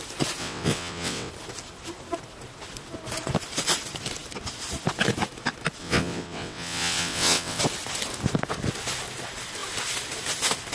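Scattered clicks, knocks and rustles of hands rummaging through dry leaf litter and a small box.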